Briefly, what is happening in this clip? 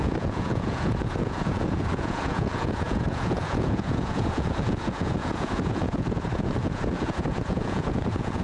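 Steady rush of wind on the microphone over the running noise of a moving vehicle.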